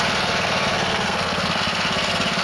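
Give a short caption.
Walk-behind lawnmower engine running with hydrogen-oxygen (HHO) gas from an electrolysis generator fed into its air intake as a gasoline booster.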